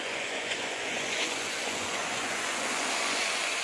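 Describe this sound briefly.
Steady outdoor urban background noise: a hiss with distant road traffic.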